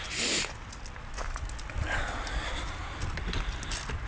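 Footsteps on gravel walking along a cargo trailer, with a brief rustle near the start, then a few sharp metallic clicks near the end as the side door's latch handle is taken hold of.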